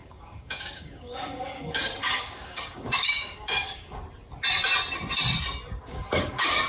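A spoon scraping and clinking against a metal pan as cooked spaghetti is tossed and stirred, in a series of short, uneven scrapes.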